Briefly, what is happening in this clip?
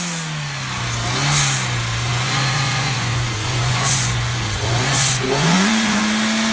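Turbocharged car engines revving with their aftermarket blow-off valves venting.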